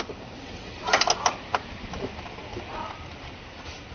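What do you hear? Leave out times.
Scattered sharp metallic clicks and clinks of a ratchet and socket extension working a fuel-rail bolt on a BMW N42 four-cylinder engine.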